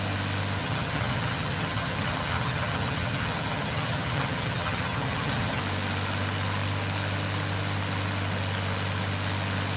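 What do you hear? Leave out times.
Packard-built Rolls-Royce Merlin V-12 aero engine running on a trailer-mounted display stand.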